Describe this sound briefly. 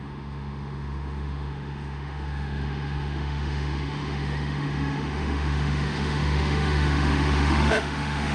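Heavy diesel trucks driving past.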